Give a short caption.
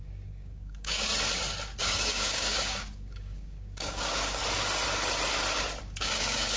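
Small electric motor in a LEGO Technic gear rig, switched on and off by remote.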